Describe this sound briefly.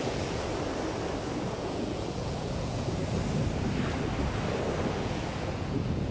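Ocean surf breaking and washing up the beach, with strong wind buffeting the microphone as a steady low rumble.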